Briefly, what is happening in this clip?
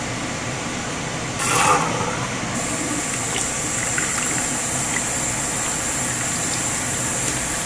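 Water rushing and swirling into the detergent dispenser of a Hitachi BD-NV110AL drum washing machine as it fills, the swirl dissolving powder detergent.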